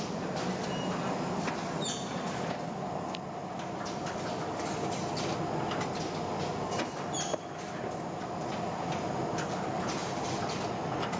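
Automatic rigid box making machine running: a steady mechanical clatter with many quick clicks, and a short high sound twice, about five seconds apart.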